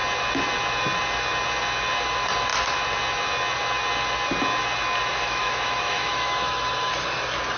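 Low steady room hum with a few light clicks and taps: one about half a second in, a quick cluster of three around the two-and-a-half-second mark, and one more a couple of seconds later.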